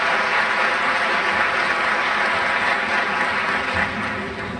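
Audience applause in a theatre, a dense even clatter of clapping that dies away near the end.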